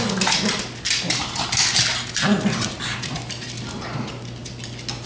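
A pug and a Chihuahua play-wrestling: scuffling and pawing on a fleece dog bed, with short throaty noises from the dogs. The scuffle is loudest in the first half and dies down after about three seconds as they break apart.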